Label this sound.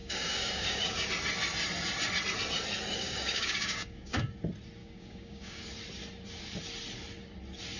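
air gun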